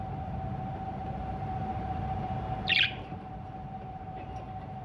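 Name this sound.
budgie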